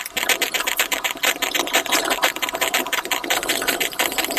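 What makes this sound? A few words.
pencil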